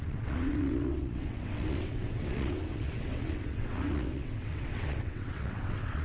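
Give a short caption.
Motocross bike engine revving up and down again and again as the rider accelerates, shifts and backs off around the track, heard close up from a helmet camera over a steady rushing noise.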